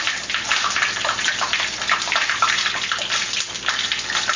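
Hot oil spattering and crackling hard in a covered frying pan, a dense steady sizzle full of fine pops, violent because frozen cockroaches have gone into very hot oil.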